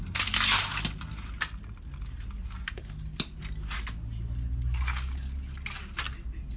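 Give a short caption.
Plastic CD jewel cases, discs and other brittle plastic media cracking and crunching under stomping cowboy boots on a hard tiled floor.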